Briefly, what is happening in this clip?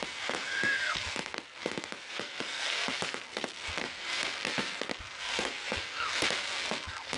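Fireworks display.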